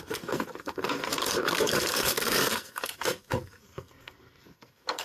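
Thin clear plastic packaging tray crackling and clicking as it is bent and pulled away from an action figure. The crackling is densest for a second and a half or so near the middle, with scattered sharp clicks around it and a louder click near the end.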